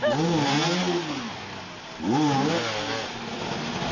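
Off-road enduro motorcycle engine revved hard twice, its pitch climbing and then dropping each time, running at lower revs in between.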